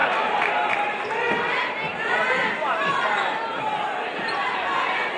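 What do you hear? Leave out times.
Basketball dribbling on a hardwood gym floor during play, under echoing voices of the crowd and players.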